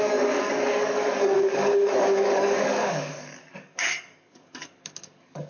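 Electric hand blender running in a steel jug of cold milk and crushed Oreo biscuits, a steady whir that stops a little under three and a half seconds in and winds down. A few short knocks and clicks follow.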